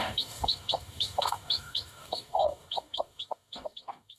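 Broody hen clucking in short, repeated low calls while newly hatched chicks peep in quick, high chirps, about three or four a second. Both thin out and stop shortly before the end.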